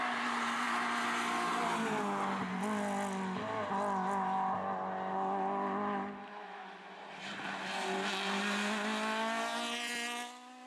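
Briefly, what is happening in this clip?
Rally cars at full speed on a stage, one after another in quick cuts: engines revving hard, the pitch climbing and falling again and again through gear changes and braking.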